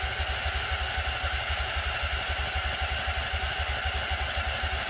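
Riding lawn mower engine cranking on its electric starter without catching, a steady rhythmic chugging of about eight beats a second: the engine is not firing because, after sitting over a year, its fuel pump has not yet filled the carburetor, so it will need priming.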